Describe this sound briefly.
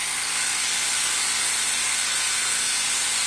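Milwaukee M12 brushed 12-volt impact driver hammering without a break as it drives a 4.5-inch lag screw into a log through a socket adapter. The rapid impacting stays steady and under heavy load.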